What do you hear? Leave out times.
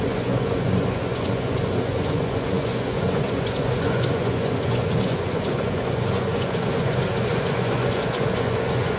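Steady rain falling during a thunderstorm, an even wash of noise with faint scattered drop ticks, over a constant low hum.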